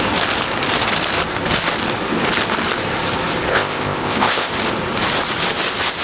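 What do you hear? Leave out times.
White wrapping paper and a thin plastic carrier bag crinkling and rustling in irregular crackles as they are folded around a portion of fried chicken, over a steady hiss.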